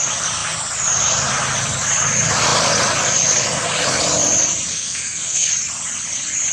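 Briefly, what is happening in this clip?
Outdoor ambience.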